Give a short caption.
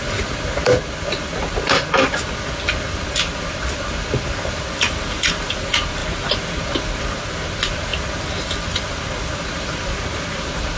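A person eating close to the microphone: chewing dumplings and skewered food.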